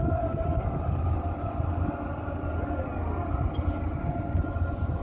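Fairground swing ride's machinery running: a steady low rumble with a held, even whine over it.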